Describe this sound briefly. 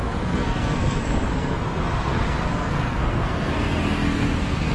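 Steady road traffic noise from passing vehicles.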